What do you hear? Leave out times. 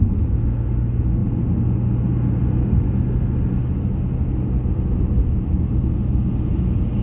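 Car being driven on city roads: a steady low rumble of engine and tyres with a constant hum, and a few faint clicks.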